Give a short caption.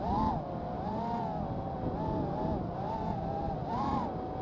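FPV racing quadcopter's brushless motors whining, the pitch rising and falling constantly with the throttle.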